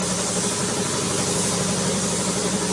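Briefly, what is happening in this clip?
Spray gun hissing as paint is sprayed onto a car door, over a steady machine hum; the hiss swells now and then.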